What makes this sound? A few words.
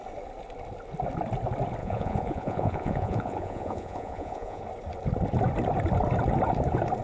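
scuba bubbles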